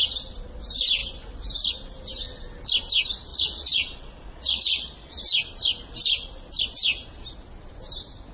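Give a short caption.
House sparrow chirping over and over: quick runs of short, high chirps with brief breaks.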